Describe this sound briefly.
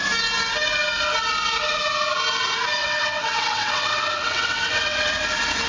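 Fire engine sirens: a fast warbling siren.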